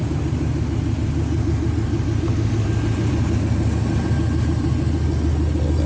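Pickup truck engine idling steadily, low-pitched and loud, with no revving.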